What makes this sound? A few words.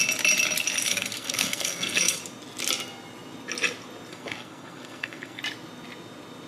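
clinking objects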